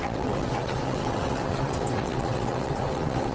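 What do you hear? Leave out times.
Small diesel shunting locomotive running along the line, heard from inside its cab: a steady engine drone mixed with the rumble of wheels on rail.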